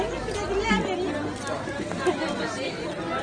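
Chatter of several people talking at once in the background, a crowd of shoppers and stallholders with no single voice standing out.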